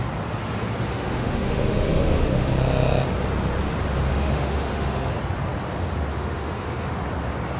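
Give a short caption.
City street ambience.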